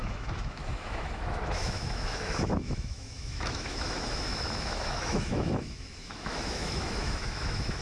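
Mountain bike riding fast down a dirt trail: wind buffeting the camera microphone, with the rumble of tyres rolling over dirt. A steady high whine joins about one and a half seconds in, and the noise drops away briefly twice.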